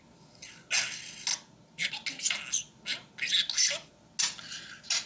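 Budgerigar chattering: a string of short, high-pitched chirps and scratchy bursts with a few sharp clicks, after a brief pause of about a second at the start.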